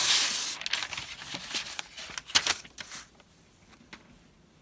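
Rustling and crinkling of a cut-out fabric applique piece being handled and laid down, a loud rustle at the start followed by a few lighter crinkles, stopping about three seconds in.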